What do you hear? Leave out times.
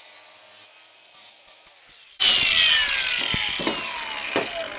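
Cordless angle grinder with a Tiger Paw flap disc grinding the sharp, burred cut edges of a steel piece round, running with a high whine in several passes with pauses between.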